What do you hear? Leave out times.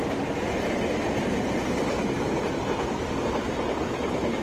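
Humsafar Express coaches rushing past at speed on a non-stop run through a station: a loud, steady rush of wheels on rails.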